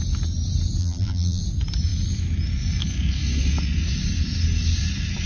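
Light plastic clicks of an AA battery being fitted into a toy train's motor unit, over a steady low rumble and a short high chirp repeating about twice a second. From about two and a half seconds in, a high hiss grows louder.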